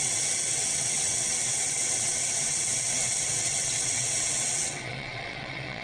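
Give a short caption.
Small electric pump running steadily with a low hum as it circulates water through tubing into an ultrasonic tank.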